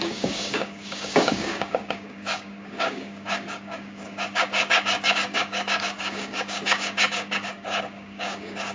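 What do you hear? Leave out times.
Thick paint-marker tip scratching on paper in runs of quick back-and-forth strokes as an area is coloured in, with short pauses between runs. A faint steady low hum runs underneath.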